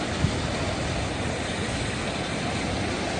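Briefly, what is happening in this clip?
Rough sea surf washing steadily onto a sandy beach.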